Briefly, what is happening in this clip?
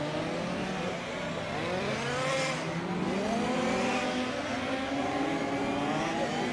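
Several radio-controlled racing cars' small combustion engines revving up and dropping back as they accelerate and slow around the track. Their high-pitched whines rise and fall and overlap the whole time.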